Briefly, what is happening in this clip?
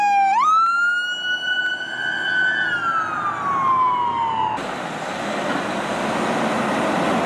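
Fire truck sirens wailing as responding apparatus pass, in three separate takes.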